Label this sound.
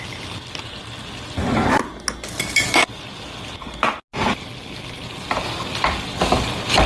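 frying meat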